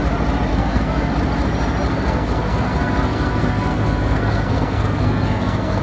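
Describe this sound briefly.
Pakistan Railways diesel locomotive hauling a freight train of open wagons past at close range: a steady engine drone under the continuous rumble of the passing wagons.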